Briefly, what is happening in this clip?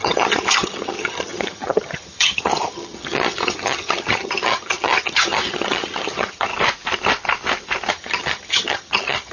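Close-miked eating of carbonara Buldak stir-fried instant noodles.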